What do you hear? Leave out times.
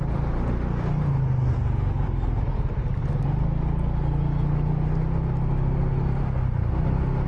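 Motorcycle engine running steadily at low speed, its pitch dipping and rising a little a few times with the throttle, over a steady rushing noise.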